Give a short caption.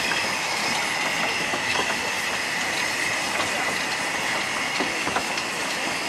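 Narrow-gauge steam train, the Austrian locomotive Zillertal and its coaches, rolling slowly past, its wheels clicking and knocking over rail joints and pointwork over a steady high-pitched squeal.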